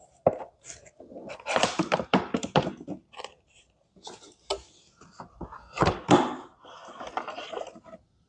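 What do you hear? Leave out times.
A cardboard toy box being handled and a plastic toy bus slid out of it: scraping and rustling of the packaging with hollow knocks at irregular intervals.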